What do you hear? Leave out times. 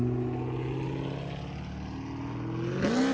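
Chevrolet Camaro engine running as the car drives slowly past, loudest as it goes by.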